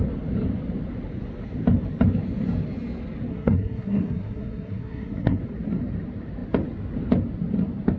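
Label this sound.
fireworks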